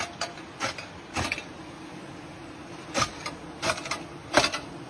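Irregular sharp clicks and taps, about a dozen, over a faint steady hum.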